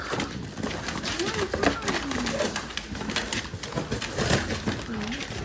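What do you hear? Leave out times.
French bulldogs tearing and chewing a cardboard box, the cardboard ripping and crackling in irregular bursts.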